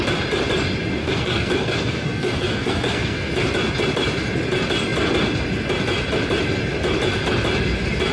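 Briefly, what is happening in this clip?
Freight wagons, side-dump cars and open gondolas, rolling past close by. Their wheels clack steadily over the rail joints over a continuous rumble, with a thin steady high ringing above it.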